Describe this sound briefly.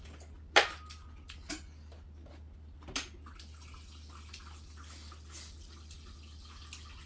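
Metal chopsticks and spoon clinking against ceramic bowls and plates while eating, in scattered sharp clicks.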